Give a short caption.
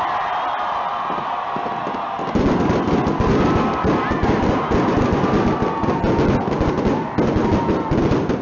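A crowd shouting and cheering.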